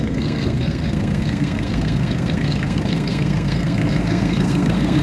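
Motor vehicle engine running at low speed with a steady low rumble, a little louder near the end as it draws closer.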